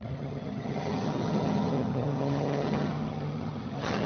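A car engine running, starting a moment in, growing louder over about the first second and then holding steady.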